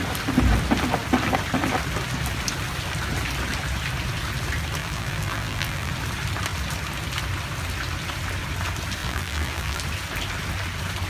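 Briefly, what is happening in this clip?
Rain falling steadily, a dense patter of many small drops.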